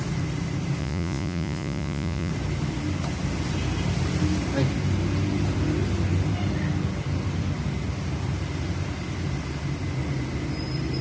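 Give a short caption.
A steady low rumble, with a faint thin whine held steady high above it.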